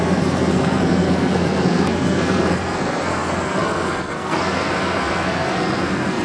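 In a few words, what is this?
diesel locomotive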